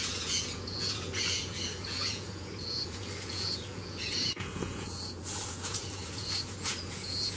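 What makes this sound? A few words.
insect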